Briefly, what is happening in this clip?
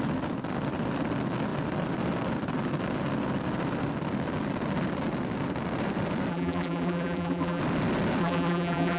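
Fireworks finale: a dense barrage of aerial shell bursts and salutes fired so close together that the bangs merge into one unbroken, very loud wall of noise.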